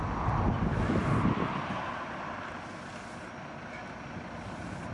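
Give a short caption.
Outdoor road-construction din: passing road traffic and truck engines rumbling, with shovels scraping through gravel and cement now and then.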